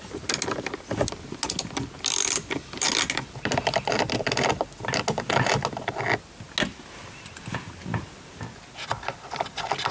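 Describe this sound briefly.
Socket wrench ratchet clicking in several short spells as the instrument cluster's retaining bolts are undone, with lighter handling clicks between.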